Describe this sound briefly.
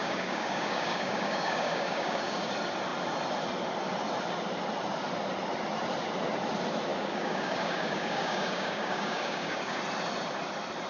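Container wagons of an intermodal freight train rolling past.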